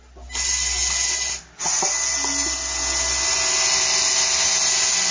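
Electric motors and plastic gearing of a LEGO Technic 4x4 crawler whirring: running for about a second, cutting out briefly, then running again steadily.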